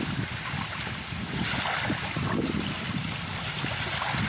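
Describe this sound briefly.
Small waves lapping and washing up onto a sandy shore.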